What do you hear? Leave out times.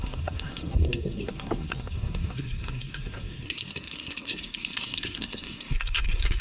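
Underwater sound heard through a camera in the sea.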